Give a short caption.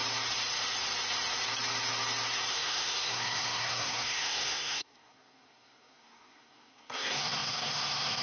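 Belt grinder running with a steel knife blade pressed against the belt, grinding steadily.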